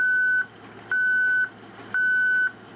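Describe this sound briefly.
Heavy-equipment backup alarm beeping steadily.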